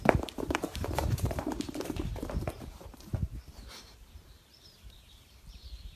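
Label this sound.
hooves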